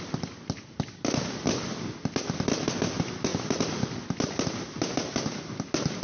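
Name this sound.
fireworks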